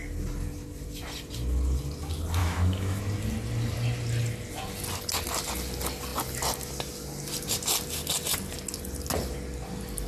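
Scattered light clicks and knocks of objects being handled, over a steady faint hum and low rumbling.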